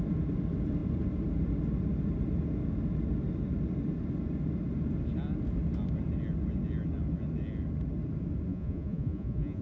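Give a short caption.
Jet airliner takeoff heard from inside the cabin of a Southwest Airlines Boeing 737: a loud, steady rumble of the engines at takeoff power during the runway roll and lift-off.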